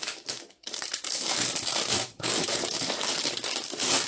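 Clear plastic sleeve crinkling and rustling as it is handled and pulled off a rolled diamond-painting canvas, in a run of crackly bursts with a short lull about two seconds in.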